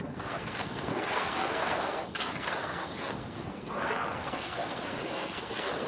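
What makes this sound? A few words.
wind noise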